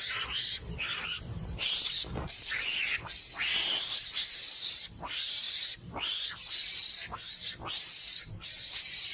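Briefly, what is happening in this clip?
Mongoose calls from a hunting lure recording.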